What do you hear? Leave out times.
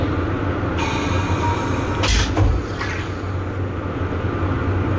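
Steady low rumble and hum of a Metro-North M7 electric railcar, heard inside its small restroom.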